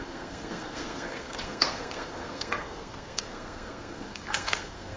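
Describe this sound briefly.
Spring-loaded metal cookie scoop clicking as its squeeze handle works the release blade, scraping through sticky oat mixture in a stainless steel bowl.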